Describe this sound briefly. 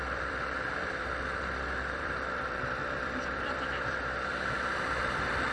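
Paramotor engine and propeller running steadily in flight, a constant drone with only slight swells in level.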